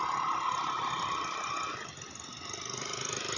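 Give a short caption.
Surf breaking and washing over a rocky shore, a steady rushing that swells louder near the two-thirds mark.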